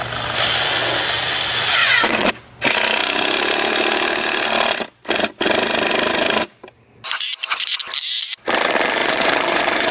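Cordless impact driver hammering screws into a pine board, running in several bursts with short pauses between them.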